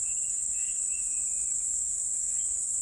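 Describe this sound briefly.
Steady, high-pitched insect chorus droning without a break.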